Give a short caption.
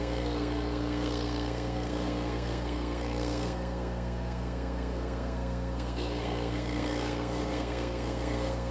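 Delta 6-inch bench grinder running with a steady hum while a steel lathe chuck key is buffed on its Scotch-Brite wheel.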